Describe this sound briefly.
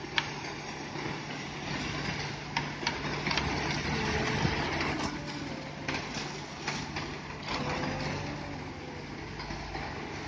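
Hino Ranger concrete mixer truck unloading: its engine runs with a steady low hum as the drum discharges concrete, with scattered sharp clinks and knocks over it.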